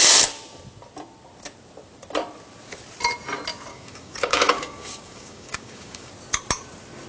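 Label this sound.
cordless ratchet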